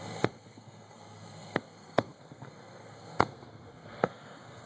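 Aerial firework shells bursting: five sharp bangs at uneven intervals, the loudest about half a second in and about three and a half seconds in.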